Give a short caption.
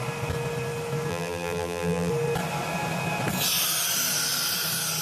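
Laguna CNC router running as a job starts: a steady mechanical hum with a constant whine.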